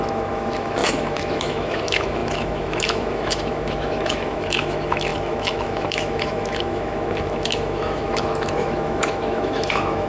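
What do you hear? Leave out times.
Close-miked eating: chewing and wet mouth smacks with scattered clicks, from fish curry and rice eaten by hand.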